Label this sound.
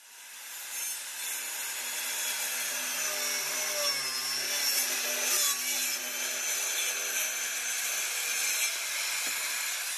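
circular saw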